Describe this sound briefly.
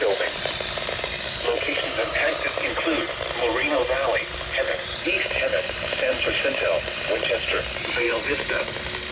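Several NOAA weather radios reading out a severe thunderstorm warning in an automated voice, the broadcasts overlapping with no pauses. The sound comes through the radios' small speakers.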